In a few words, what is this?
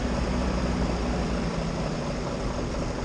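diesel engine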